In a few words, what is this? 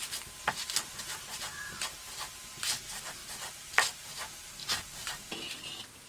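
cookware and grinding stone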